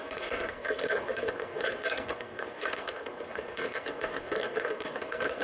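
A steel lock pick rocked up and down in a multi-shearline lock's paracentric keyway, scraping and clicking against the pin tumblers under light tension: a run of irregular light clicks and ticks, several a second.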